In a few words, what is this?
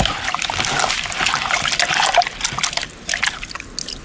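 water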